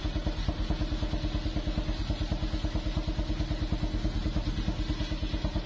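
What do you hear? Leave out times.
Engine of a homemade mobile circular sawmill running steadily with a fast, even chugging pulse and the big blade spinning.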